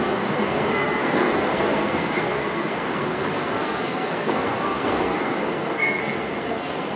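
R32 subway train moving slowly along the track with a steady rumble, and brief high-pitched wheel squeals breaking in again and again.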